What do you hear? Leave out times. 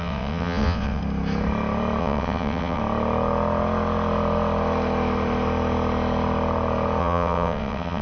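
Can-Am Outlander X MR 850 ATV's V-twin engine running through a Yoshimura slip-on exhaust on the move.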